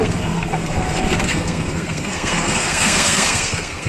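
Low rumble and hiss of a vehicle heard from inside its cabin as it slows and pulls up; the rumble fades near the end.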